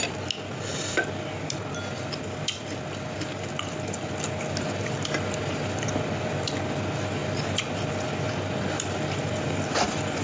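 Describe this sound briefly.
Eating at the table: scattered small clicks and clinks of a spoon and crockery on a plate as crispy fried tilapia is picked apart by hand, over a steady faint hum and hiss.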